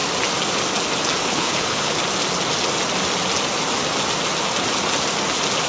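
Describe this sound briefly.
Steady rain falling: an even hiss with a few sharper drop ticks here and there.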